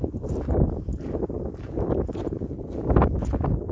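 Footsteps of a person walking: an uneven run of low thuds with rustling, the loudest about three seconds in.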